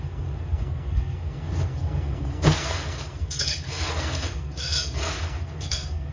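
Ice cubes rattling and clinking into a drinking glass in several short bursts.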